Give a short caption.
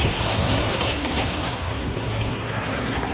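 River water lapping and splashing against a stony shore in small irregular waves, over a steady low drone from the engines of a passing river cruise ship.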